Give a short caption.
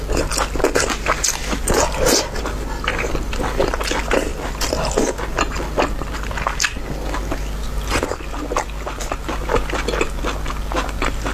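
Close-miked eating: a person biting and chewing meat and rice noodles from a noodle soup, with dense irregular wet clicks and small crunches, over a steady low hum.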